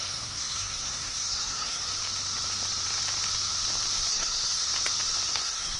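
Chicken wings sizzling on a Blackstone flat-top griddle: a faint, even crackle with scattered small pops. Under it runs a steady high drone of cicadas.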